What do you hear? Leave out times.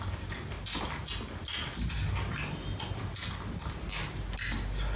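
Close-up eating sounds: wet chewing and lip-smacking, with many short clicks of wooden chopsticks against a metal bowl.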